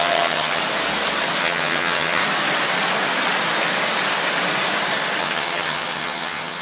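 A steady rushing hiss of noise, with no pitch or beat, that slowly fades out near the end.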